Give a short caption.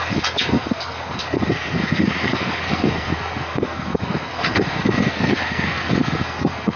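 Wind on the microphone and water against a fishing boat at sea, over a steady low hum from the boat, with many short irregular knocks and clicks.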